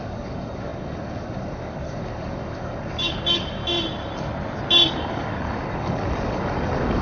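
A tram's warning horn gives three quick short toots and then a fourth about a second later, over a steady low street rumble. The rumble grows louder near the end as the tram creeps forward.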